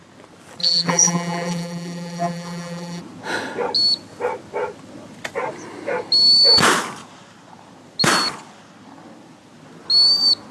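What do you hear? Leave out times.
Four short, high dog-training whistle blasts.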